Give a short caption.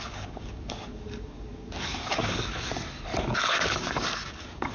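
Pages of a large hardbound picture book being turned and smoothed by hand: soft paper rustling.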